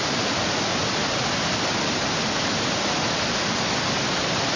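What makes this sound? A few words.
waterfall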